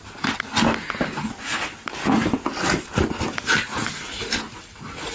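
Cardboard packaging being handled: irregular scrapes and knocks, a few each second, as a small inner cardboard box is worked out of the carton.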